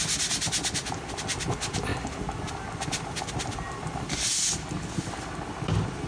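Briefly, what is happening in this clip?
Table salt shaken from a plastic salt container over a pot.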